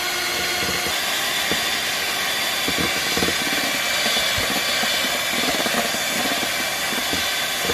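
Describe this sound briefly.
Electric hand mixer running steadily, its twin beaters whipping egg whites into meringue in a stainless steel bowl: a constant motor whine over a whooshing hiss.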